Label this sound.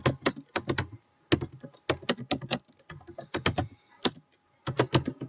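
keyboard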